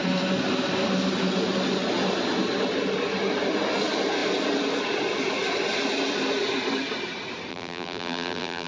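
Electric-hauled passenger express coaches rushing past close by: the steady loud rush and rumble of wheels on rails. It dips briefly about seven and a half seconds in, and a steady tone sets in at the very end.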